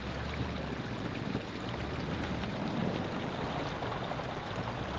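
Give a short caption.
Truck driving a rough backroad: a steady wash of engine and tyre noise, the low engine note shifting up and down, with a few knocks and jolts along the way.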